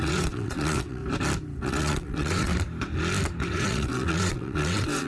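Mercedes-Benz C63 AMG's V8 engine being revved repeatedly, its pitch sweeping up and falling back about twice a second, with short dips between the blips.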